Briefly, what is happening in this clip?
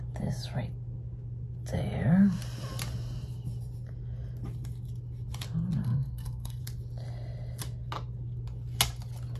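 Light clicks and rustles of paper stickers being handled and pressed onto a planner page.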